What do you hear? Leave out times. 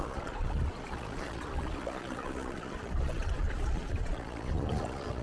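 Wind buffeting the microphone in uneven gusts of low rumble, over faint street ambience.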